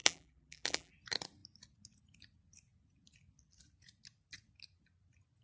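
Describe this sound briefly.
An Egyptian Mau cat crunching dry kibble eaten from a hand.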